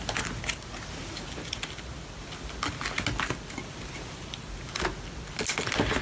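Plastic sleeve pages of a ring binder being turned by hand: quiet crinkles and light clicks, with one sharper click about five and a half seconds in.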